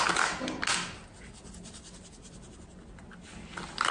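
Paper spice packet crinkling and being tapped as ground spice is shaken out: a quick run of crackly rustles in the first second, then another brief rustle near the end.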